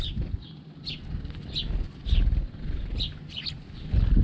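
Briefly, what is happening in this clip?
A flock of house sparrows chirping almost constantly in short high chirps. Several low bursts of wing flapping come from birds moving close by.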